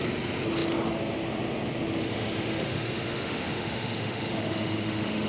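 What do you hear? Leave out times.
Steady rush of fast water below a dam's running generators, with wind on the microphone.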